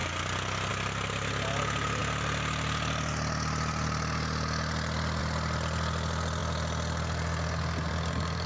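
New Holland Ghazi tractor's diesel engine running at a steady, even speed while pulling a rear levelling blade through loose soil.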